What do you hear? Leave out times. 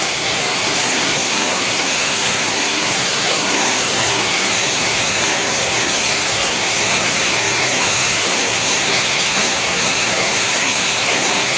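Heavy tropical rain falling as a steady hiss, with traffic on the wet road underneath in the first part.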